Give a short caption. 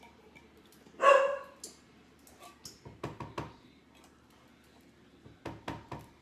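Condensed cream of chicken soup being scraped out of its can into a ceramic bowl with a spatula: scattered scrapes, taps and clinks of utensil on can and bowl.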